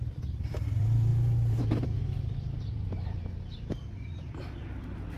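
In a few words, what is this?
motor vehicle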